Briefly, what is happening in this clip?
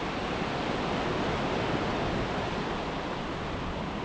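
Small ocean waves breaking offshore and washing up a sandy beach, a steady rush of surf.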